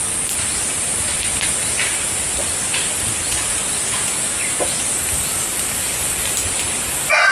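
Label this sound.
rooster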